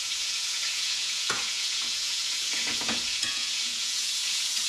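Chicken fillets frying in hot grease in a cast iron skillet: a steady sizzle, with a few light clicks about one and a half seconds in and around three seconds in.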